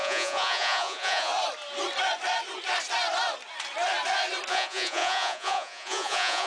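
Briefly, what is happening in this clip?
A crowd of football fans in the stands shouting and cheering together in celebration of a goal, many voices at once with brief dips between the shouts.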